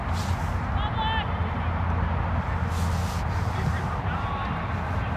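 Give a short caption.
Outdoor soccer-pitch ambience.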